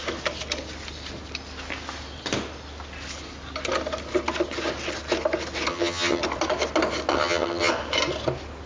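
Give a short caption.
Socket wrench clicking and metal clinking in short irregular runs while the bolts of an engine's timing belt tensioner are undone.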